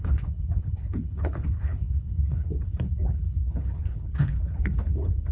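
Ambience on a boat at sea: a steady low rumble with small, irregular splashes of water lapping against the hull.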